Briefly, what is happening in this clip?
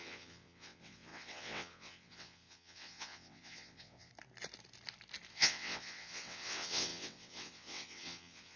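Plastic shrink-wrap being torn and peeled off a DVD case, crinkling in irregular crackles.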